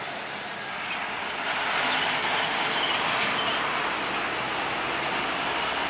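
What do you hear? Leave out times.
Heavy trucks driving past on a busy road, with engine and tyre noise over continuous traffic.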